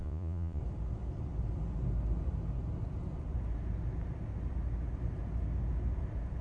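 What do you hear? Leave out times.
Steady low road and engine rumble of a car driving, heard inside the cabin.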